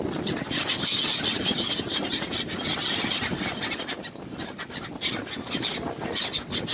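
A flock of gulls calling, many shrill, squealing cries overlapping, loudest about half a second in and again near the end, over a steady low rumble.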